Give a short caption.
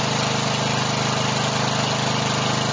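Small engine-driven water pump running steadily under load, pushing water down a well pipe to flush out the bore.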